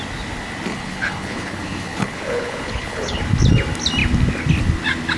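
Birds chirping with quick, short high calls that thicken from about halfway on. A little past the middle come several low muffled thumps close to the microphone, the loudest sounds here.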